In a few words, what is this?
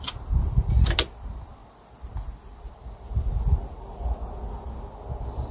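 insect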